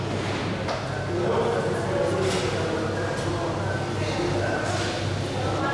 Bezalel Academy of Arts and Design - Cafeteria - Bezalel, noon, Cafeteria
מחוז ירושלים, מדינת ישראל, 21 March 2016